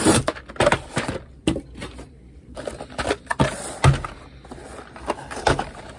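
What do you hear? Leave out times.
Cardboard box and folded paper insert being handled and unfolded.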